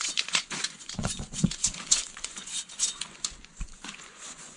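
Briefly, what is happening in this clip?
Rattan stems and dry leaves crackling and rustling as the spiny shoots are cut and their outer sheaths stripped away, with scattered sharp snaps.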